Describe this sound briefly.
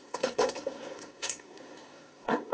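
Small metal parts and a spring clamp being handled on a cast-iron lathe tailstock: a string of light metallic clinks and knocks.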